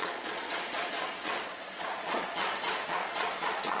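Hot oil sizzling as fuchka puris deep-fry in a pan, crackling in quick pulses of about four or five a second.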